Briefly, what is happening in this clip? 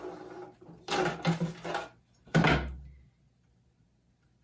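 X-Acto knife dragged through a paper map mat, with rough scraping and tearing that the crafter puts down to a blade that is not sharp enough.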